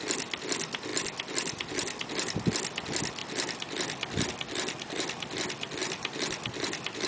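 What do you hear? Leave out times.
Battery-powered Newman motor running.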